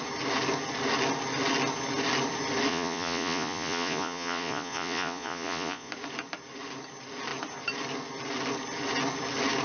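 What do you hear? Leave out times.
Moulinex stand mixer motor running steadily at low speed as it beats batter, with frequent short clicks and knocks over the hum.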